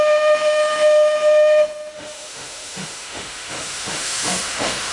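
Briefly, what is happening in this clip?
Steam locomotive pulling away: a steady hiss of escaping steam.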